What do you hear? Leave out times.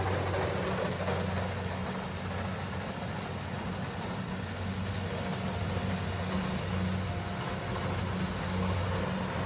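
Kubota crawler combine harvester running steadily under load while it cuts and threshes rice.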